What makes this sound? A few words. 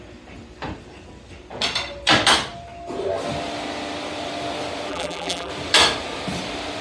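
clunks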